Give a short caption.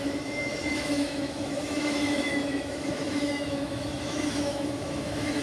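Double-stack intermodal freight cars rolling past: a steady rumble and clatter of steel wheels on rail, with a continuous low hum and several brief high-pitched wheel squeals.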